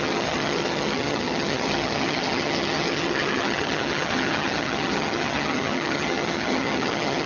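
O gauge electric toy train, a small steam locomotive pulling freight cars, rolling on three-rail tubular track: a steady rumble of wheels on the metal rails.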